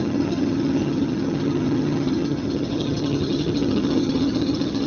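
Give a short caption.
Old propane-fuelled Hyster forklift's engine running at idle, its low note shifting several times as the truck is worked.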